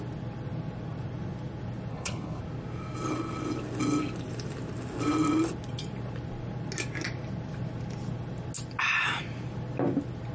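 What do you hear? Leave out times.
Apple juice being drunk from a glass bottle: gulping and swallowing in three short bouts, with small mouth clicks between them.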